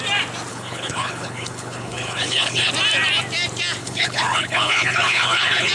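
Distant shouting of players calling to each other across a field during an Australian rules football match, getting busier and louder from about one and a half seconds in, over a steady low hum.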